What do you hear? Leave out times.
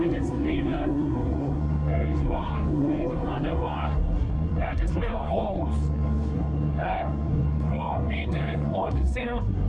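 Hitachi long-reach excavator heard from the cab: the diesel engine runs steadily under load with a steady hydraulic whine as the bucket digs and lifts mud.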